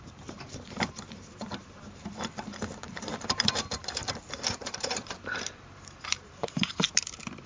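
Phillips screwdriver turning out the screw that holds a plastic coat hanger hook to a car headliner: a run of small irregular clicks and scrapes.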